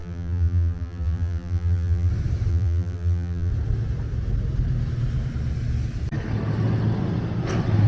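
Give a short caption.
Car engines running with a low rumble that grows gradually louder.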